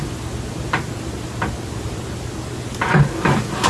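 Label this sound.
hair handling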